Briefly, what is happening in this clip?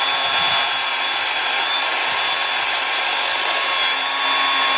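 Greenworks Pro electric chainsaw cutting into a green white pine log.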